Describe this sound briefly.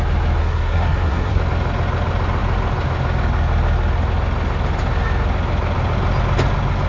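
Fendt Favorit 611 tractor's diesel engine running steadily under way, heard from inside the cab.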